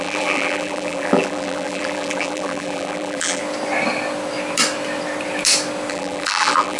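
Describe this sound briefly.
Aluminium ring-pull drinks can being opened by hand: a soft knock as it is picked up, three sharp clicks at the tab.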